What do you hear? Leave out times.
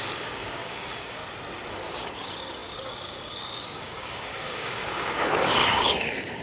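HPI Mini Trophy Truck RC car with a 27T Saturn brushed electric motor driving on rough concrete: the motor and gears whine, the pitch rising and falling with the throttle. Several times it passes close by and swells louder with tyre noise.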